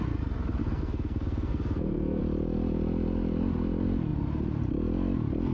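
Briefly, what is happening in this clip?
Dirt bike engine running under way, its revs rising and falling several times as the rider works the throttle.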